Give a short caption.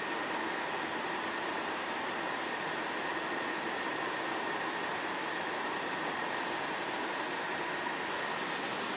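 Steady vehicle noise inside an airport apron bus, with a faint steady whine.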